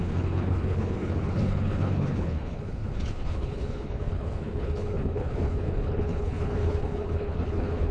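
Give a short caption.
Cummins ISM diesel engine of a 2000 Neoplan AN460A articulated bus pulling away.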